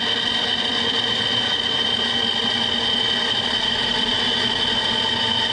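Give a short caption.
A motor-driven 3D-printed PLA gear train spinning at high speed: a loud, steady whine with a high tone on top and fainter tones beneath that slowly rise and fall as the drive's power draw climbs.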